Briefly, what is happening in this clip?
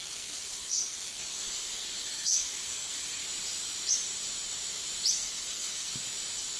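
Outdoor forest ambience: a steady high insect drone.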